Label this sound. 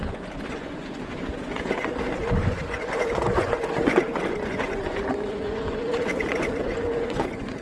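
electric bike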